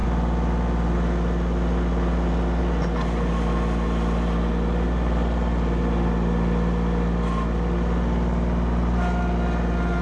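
Massey Ferguson 1825E compact tractor's Iseki 1.49-litre engine running steadily at high revs, up at PTO speed, while the loader hydraulics work both functions at once.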